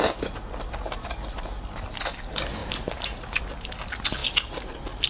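A person slurping a mouthful of cold noodles in two quick sucks near the start, then chewing with wet mouth clicks and smacks.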